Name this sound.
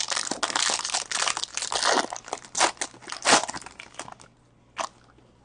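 card pack wrapper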